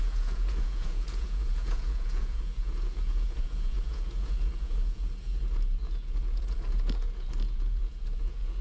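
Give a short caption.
Road bike riding a rough, unsurfaced track of potholes, puddles, gravel and mud: a steady low rumble of tyres and bike vibration, with a few sharp knocks from bumps.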